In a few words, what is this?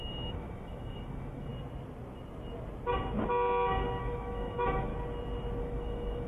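car horn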